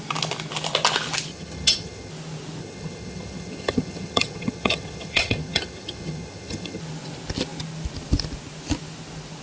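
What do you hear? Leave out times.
Light clicks and taps of a plastic eyeshadow palette case being handled.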